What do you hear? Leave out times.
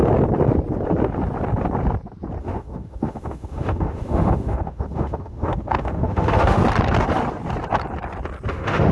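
Wind buffeting the microphone outdoors.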